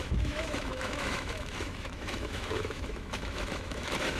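Plastic packaging of small hair clips being handled, with a few faint crinkles and one dull thump about a third of a second in, over a low steady hum.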